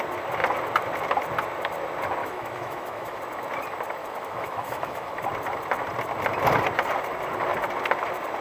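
VW T5 van rolling slowly over an unpaved dirt-and-gravel track: steady tyre and road noise with frequent irregular small clicks and knocks from stones and the bouncing van.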